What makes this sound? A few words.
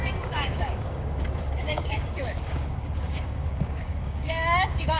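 voices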